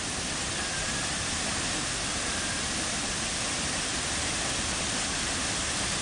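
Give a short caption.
Brooks Falls white water rushing over the rocks: a steady, unchanging rush of falling and churning river water.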